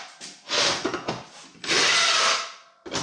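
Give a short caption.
Power drill boring holes through steel plate in repeated short bursts.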